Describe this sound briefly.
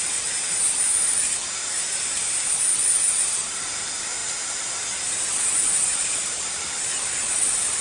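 Steady, thin, high hiss with no distinct knocks or clicks.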